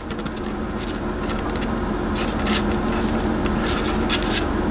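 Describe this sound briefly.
Scattered clicks and taps of a plastic action figure being handled and posed on a tabletop.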